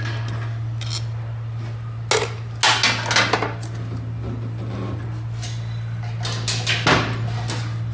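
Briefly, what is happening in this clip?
Metal tools and small valve-gear parts clinking and knocking against a BMW R1200GS aluminium cylinder head and the steel workbench as the head is taken apart, with about a dozen sharp knocks.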